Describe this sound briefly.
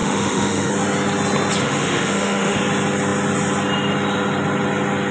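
Samsung Smart Oven microwave running on a timed cycle, a steady hum with several constant tones. It runs without heating the food, a fault the technician traces to a bad capacitor.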